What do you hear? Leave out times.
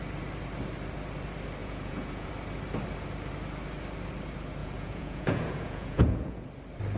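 The 2021 VW Golf 8 GTI's 2.0-litre turbocharged inline-four idles steadily.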